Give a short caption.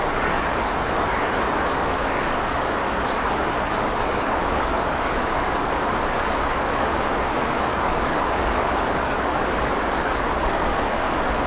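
Meadow insects trilling in a fast, even, high-pitched pulse over a steady outdoor hiss.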